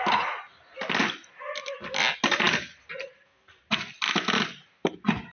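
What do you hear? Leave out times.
Irregular knocks and clatter of hand tools working on steel rebar and concrete footing formwork.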